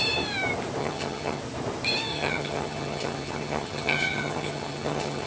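A young kitten meowing three times, about two seconds apart, each call short, high-pitched and falling in pitch, as it looks up at a person asking for something.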